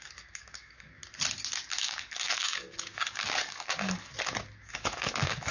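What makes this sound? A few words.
foil wrapper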